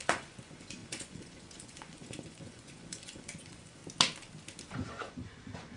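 Wood fire crackling in an open hearth, with scattered irregular pops and a sharper snap about four seconds in.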